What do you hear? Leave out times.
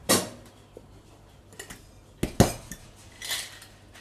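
Clinks and knocks of ice and metal bar tools as a cocktail shaker is loaded and closed.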